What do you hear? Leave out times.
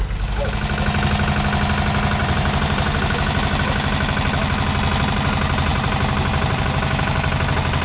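Tractor engine running steadily at a constant speed, with a rapid even firing beat.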